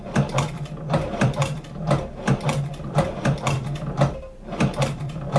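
Hand-crank Chinese shoe-patcher leather sewing machine stitching a hem through layers of cotton, its needle bar and mechanism clicking in a steady rhythm of about three strokes a second as the wheel is turned by hand.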